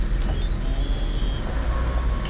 refrath, vürfelser kaule, bahnschranke
signalhorn für streckenarbeiter mittags, schliessen der bahnschranken, einfahrt der bagn, öfnnen der bahnschranken, verkehr
soundmap nrw - social ambiences - sound in public spaces - in & outdoor nearfield recordings